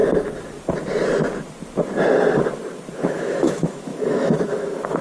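A person breathing hard while walking, with a heavy breath about once a second. Footsteps fall in between.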